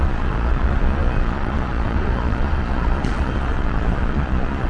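Steady road traffic noise along a busy city avenue, with one sharp click a little over two and a half seconds in.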